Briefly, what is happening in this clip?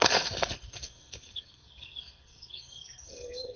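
Woodland birdsong: several small songbirds chirping and singing over one another.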